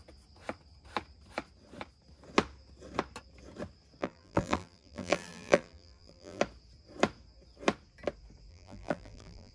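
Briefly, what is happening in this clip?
Kitchen knife chopping vegetables on a wooden cutting board.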